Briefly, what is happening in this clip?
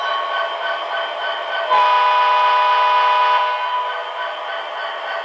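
Sound system of an MTH O scale model diesel locomotive blowing two long multi-tone air-horn blasts over the running diesel engine sound.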